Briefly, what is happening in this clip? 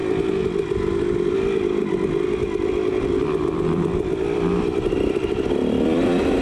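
Dirt bike engine running under throttle on a dirt trail, its pitch rising and falling with throttle and gear changes.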